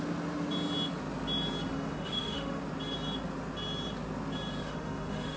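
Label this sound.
backhoe loader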